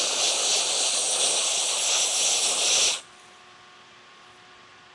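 Office Max canned gas duster spraying through its red extension straw in one loud, steady hiss that stops abruptly about three seconds in.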